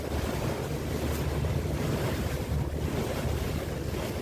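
Boat under way: a steady low engine hum with wind buffeting the microphone and water rushing past the hull.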